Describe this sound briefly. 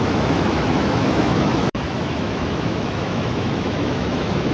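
Raging whitewater rapids of the Spokane River rushing steadily, a continuous loud wash of water noise.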